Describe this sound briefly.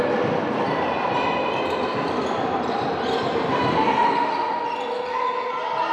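Handball game sound on a sports-hall court: the ball bouncing on the floor, with players' voices calling out.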